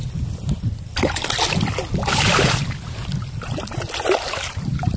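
Hooked walleye thrashing in shallow, grassy water at the shore edge, making several short splashes. The longest splash comes about two and a half seconds in.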